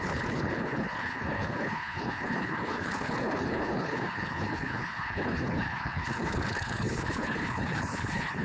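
A large flock of snow geese honking in flight: a dense, continuous chorus of many overlapping calls.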